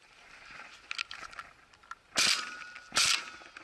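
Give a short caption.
Geese honking as a flock passes overhead.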